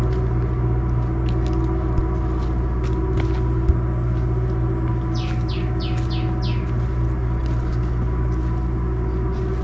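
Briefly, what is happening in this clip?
Steady mechanical hum made of several fixed tones.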